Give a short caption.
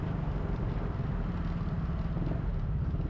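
A motor vehicle's engine running while driving through city traffic, with road noise.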